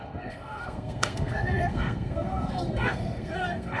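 A single sharp whip crack about a second in, followed by handlers' repeated shouted calls as a pair of bulls starts hauling a weighted sled.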